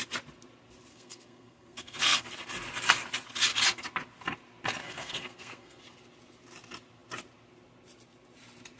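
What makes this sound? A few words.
sandpaper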